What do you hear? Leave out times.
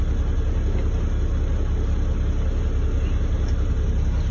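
Heavy diesel engine idling with a steady low rumble, heard from inside a log truck's cab.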